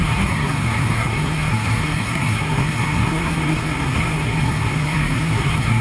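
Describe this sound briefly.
Quad bike (ATV) engine running steadily, heard from on board while riding, its pitch dipping briefly a few times as the throttle eases and picks up again.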